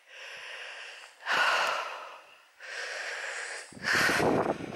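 A hiker's heavy breathing while climbing a steep path: a few rushes of in- and out-breath, with the louder breaths about one and a half and four seconds in.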